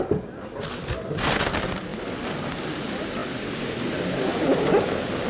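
Liquid nitrogen boiling with a steady hiss as a room-temperature rubber balloon is pushed down into the bucket, the warm balloon making it boil while the air inside is cooled. A couple of knocks at the start.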